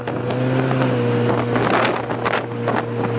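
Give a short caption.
Snowmobile engine running, heard from on board. Its pitch drops and climbs again a few times as the speed changes, under a steady rush of wind and snow, with a few sharp knocks.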